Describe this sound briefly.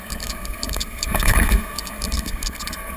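Mountain bike riding fast down a dirt and loose-stone trail: tyres scraping and crunching over the ground, with the bike rattling throughout. Several sharp knocks from bumps and drops.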